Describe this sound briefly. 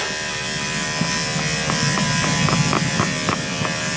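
Electric dog grooming clippers running steadily as they cut through the dog's coat.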